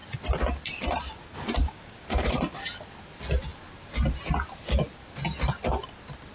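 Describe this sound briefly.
Computer keyboard keystrokes.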